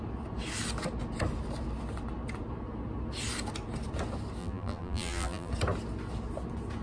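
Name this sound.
book pages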